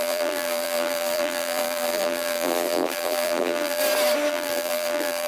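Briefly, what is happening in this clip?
Bench grinder running with a cast aluminium bronze plaque pressed against its spinning wheel. It gives a steady whine, and its lower tone wavers as the metal is worked against the wheel.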